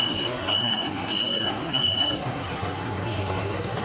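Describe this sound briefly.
Traffic noise from vehicles waiting in a queue.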